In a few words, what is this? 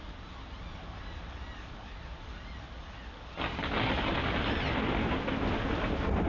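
thunder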